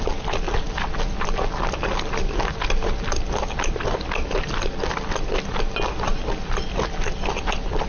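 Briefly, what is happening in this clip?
Close-miked chewing and crunching of egg fried rice and shredded pork in sauce, with many small sharp clicks of spoon and chopsticks on the dishes.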